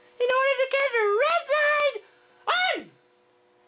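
A man yelling loudly at a high pitch, several drawn-out cries, the last one sliding down in pitch, to raise his voice enough to trigger a sound-activated light.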